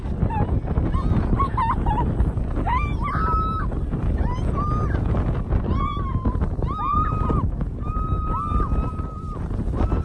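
Snow tubes sliding fast down a snowy slope: a steady rumble of wind on the microphone and the tube scraping over snow. Over it the riders let out several long, high squeals and screams.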